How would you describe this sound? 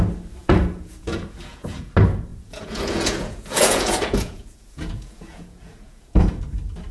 Opening the various things in a kitchen